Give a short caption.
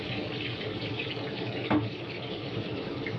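Tofu cubes deep-frying in hot oil in a steel wok, a dense sizzling crackle.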